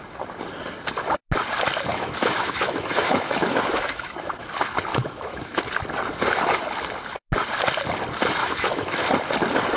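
Footsteps splashing and sloshing through shallow water and mud in swampy ground while running, a quick uneven run of wet strikes, broken by two momentary dropouts.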